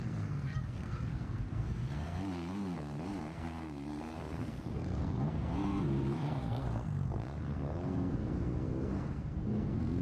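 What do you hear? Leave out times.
Motocross bikes' engines revving hard, the pitch rising and falling with throttle and gear changes as riders race past on a dirt track.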